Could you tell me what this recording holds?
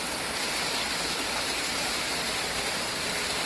Sound effects > Natural elements and explosions
WATRFoun-Samsung Galaxy Smartphone, CU Short Pump Town Center-Water Fountain Nicholas Judy TDC
A water fountain running. Looped. Recorded at Short Pump Town Center.
loop, water